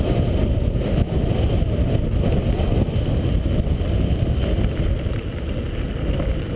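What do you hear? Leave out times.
Mountain bike tyres rolling over a gravel trail, with wind buffeting the GoPro HD camera's microphone, heard as a steady low, muffled rumble.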